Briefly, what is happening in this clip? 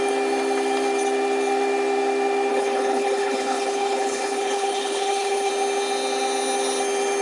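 Table saw running and cutting a long slot through an MDF sled base, a steady motor-and-blade hum with a hiss of cutting.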